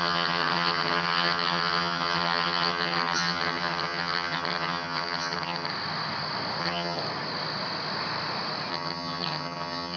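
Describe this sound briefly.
Outdoor ambience at a treetop hawk nest: a steady rush of background noise and a steady high whine.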